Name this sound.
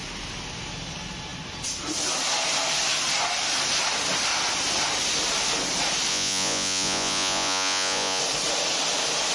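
pressure washer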